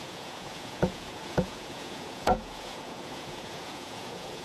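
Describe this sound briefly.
Hand-tool work: sparse, irregular sharp knocks over a steady background hiss.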